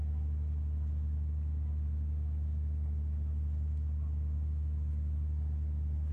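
A loud, steady low hum that does not change, with faint voices underneath.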